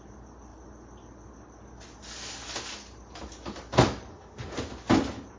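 Items being moved around inside an open refrigerator: a stretch of rustling and handling, then two sharp knocks about a second apart as containers or shelves are bumped or set down.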